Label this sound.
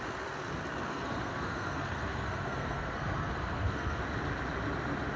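truck engine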